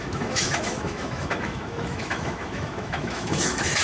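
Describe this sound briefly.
Antique stationary gas engines running.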